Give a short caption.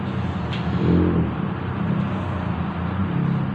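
A steady low mechanical hum, like a motor running, over a constant wash of noise.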